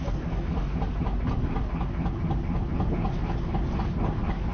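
Fishing boat's engine running steadily: a low rumble with a fast, regular beat.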